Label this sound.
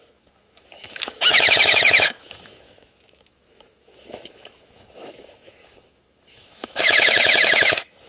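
airsoft gun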